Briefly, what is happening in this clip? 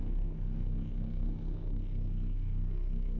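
Loud, steady low drone with a deep hum, an eerie ambient soundtrack laid under an edited title card.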